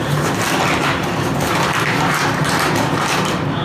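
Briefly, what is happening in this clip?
Handling noises while mixing slime ingredients.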